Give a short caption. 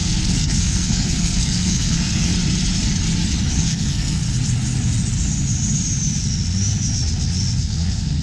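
Diesel engine of a longtail boat running hard on its long propeller shaft, revving up and down in pitch as the boat speeds up, with the hiss of water spray.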